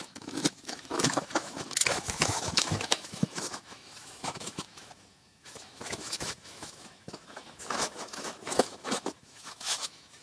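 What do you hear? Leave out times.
Cardboard shipping box being opened by hand.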